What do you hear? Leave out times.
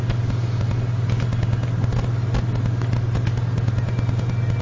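A steady low hum, like background room tone.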